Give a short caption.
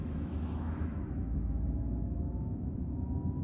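Steady low rumble inside a moving car, with faint thin tones drifting slowly upward.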